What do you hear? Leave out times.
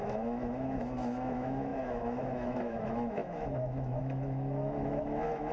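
Peugeot 106 F2000 rally car's four-cylinder engine, heard from inside the cabin, revving hard at full throttle. Its pitch climbs and falls back again and again as the driver shifts gears and lifts for corners.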